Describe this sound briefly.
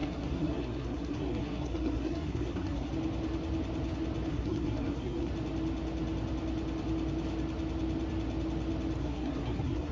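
Steady drone inside a Metrolink commuter train coach: a constant low hum with a deep rumble under it, holding an even level.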